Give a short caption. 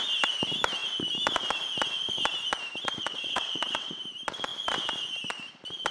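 750-shot Saturn missile battery firing its whistling rockets one after another in rapid succession: a near-continuous wavering, high whistle from overlapping rockets, peppered throughout with sharp pops and crackles. The barrage breaks off for a moment a few times.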